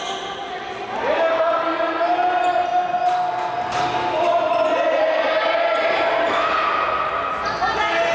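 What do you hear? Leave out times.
A handball bouncing on a sports-hall floor amid shouting from players and spectators, all echoing in the large hall.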